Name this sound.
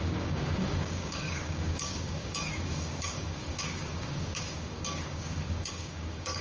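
spoon stirring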